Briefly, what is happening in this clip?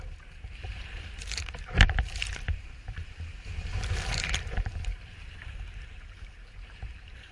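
Sea kayak being paddled through choppy, breaking waves in strong wind: a steady low wind rumble on the microphone over sloshing water, broken by a handful of sharp, loud splashes as waves slap the boat and spray hits the camera.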